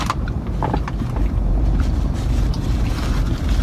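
A man chewing a mouthful of tuna sub with his mouth closed. There are a few sharp clicks at the start and a steady low rumble underneath.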